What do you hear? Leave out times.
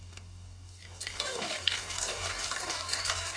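Automatic transmission fluid pouring out of the dipstick hole of a tipped 6L90E transmission case and splattering onto plastic sheeting: leftover fluid still in the case after the pan was drained.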